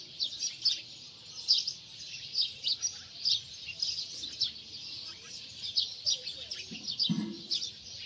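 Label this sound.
birds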